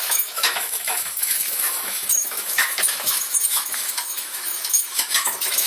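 A Staffordshire bull terrier thrashing and worrying a pig's ear chew: a busy, continuous run of knocks and clicks.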